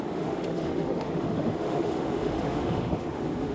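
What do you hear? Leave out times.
Steady rushing wind noise against a moving vehicle, heard from a dash camera inside the cab, with a few faint scattered ticks.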